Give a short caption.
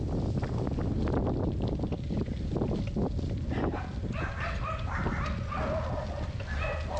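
Wind buffeting the microphone of a camera moving along at cycling speed, a steady low rumble with crackles, over a rough, rutted dirt road.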